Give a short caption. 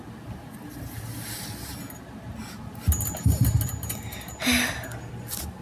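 Fingers squeezing and rubbing a soft foam panda bun squishy toy on a table.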